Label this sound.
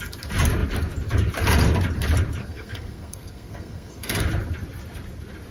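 chain-link fence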